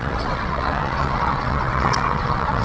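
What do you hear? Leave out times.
Steady rushing noise of riding a bicycle along a paved path.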